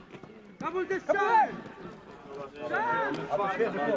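Men shouting during play on a football pitch, in two bursts: one about a second in and another near the end.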